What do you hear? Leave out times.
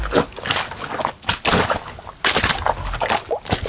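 Hiking boots splashing and squelching through mud and shallow puddles, an irregular run of wet footsteps.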